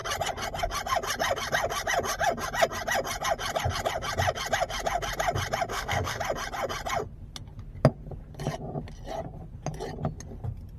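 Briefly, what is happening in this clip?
Hand file rasping across a steel axe head in rapid, even back-and-forth strokes.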